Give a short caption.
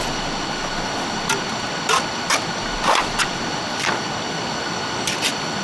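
Jungle knife chopping green bamboo poles.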